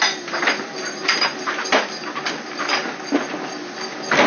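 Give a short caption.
Treadmill running.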